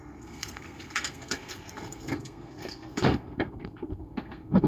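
Keys jangling and clicking as a front-door lock is worked, with a loud clunk about three seconds in and a quick cluster of knocks near the end.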